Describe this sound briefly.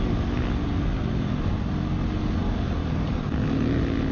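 Husqvarna 300 two-stroke dirt bike engine running hard on a trail ride, its pitch rising and falling over and over as the throttle is worked, heard close from the rider's helmet camera.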